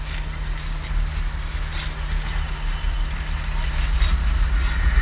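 Tram approaching on street rails, a low rumble growing steadily louder with a light clatter.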